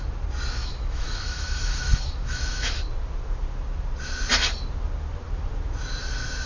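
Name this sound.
air blow gun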